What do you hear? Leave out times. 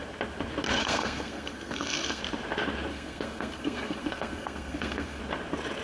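Fireworks and firecrackers going off.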